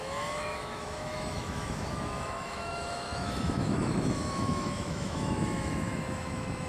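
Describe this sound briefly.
ParkMaster radio-controlled model airplane's electric motor and propeller whining in flight, the pitch gliding up and down as the throttle changes.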